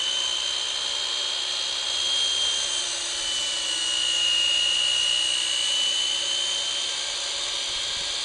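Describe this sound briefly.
Electric miter saw motor running at full speed with a steady high whine.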